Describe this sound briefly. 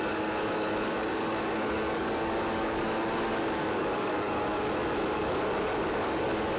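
Electric motor and propeller of an FPV model plane running at low power, drawing about 2.5 to 3 amps, a steady whine of several held tones over a constant hiss.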